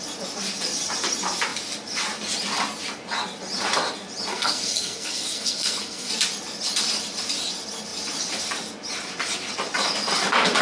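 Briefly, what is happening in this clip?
Small humanoid wrestling robots moving and grappling: their servo motors whir, and their metal frames clatter and knock against each other and the ring mat.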